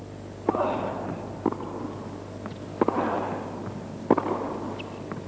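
Tennis ball struck back and forth with rackets in a rally on an indoor court: five sharp pops, roughly one every second and a half, each with a short ringing tail in the hall.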